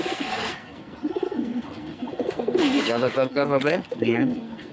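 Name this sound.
pigeon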